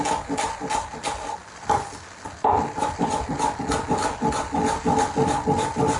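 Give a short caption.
Chef's knife slicing bell peppers into thin strips on a bamboo cutting board.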